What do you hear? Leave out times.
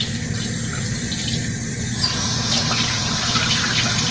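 Kitchen tap running into a sink.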